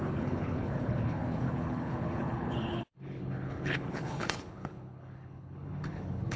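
Steady machine hum with running water, which cuts off abruptly a little over two and a half seconds in. After that it is quieter, with a few light clicks and knocks and a faint low hum.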